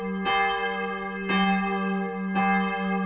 At the church of hosingen on a fresh cold and wind summer evening. The sound of the evening bells. If you listen careful you can hear the swinging of the bells before and after they chime.
Hosingen, Kirche, Abendglocken
Bei der Kirche von Hosingen an einem kalten und windigen Sommerabend. Das Läuten der Abendglocken. Wenn Du sorgfältig hinhörst, dann kannst Du das Schwingen der Glocken vor und nach dem Schlag hören.
Hosingen, église, carillon du soir
A l’église d’Hosingen, un soir d’été frais et venteux. Le son du carillon du soir. En écoutant attentivement, on entend le bruit du balancement des cloches avant et après le carillon.
Hosingen, Luxembourg, 12 September 2011, 18:47